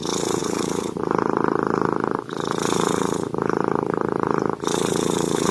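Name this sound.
cricket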